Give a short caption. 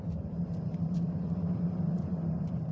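A motor vehicle driving past.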